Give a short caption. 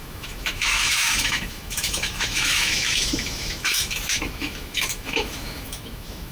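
Small Nerds candy box being handled: faint scattered clicks and rattles of the tiny candies.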